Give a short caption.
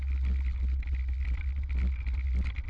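Hardtail mountain bike rolling fast over a bumpy dirt trail, heard from a handlebar-mounted camera: a constant deep rumble of wind and frame vibration, a steady high hum, and frequent rattles and knocks from the bumps.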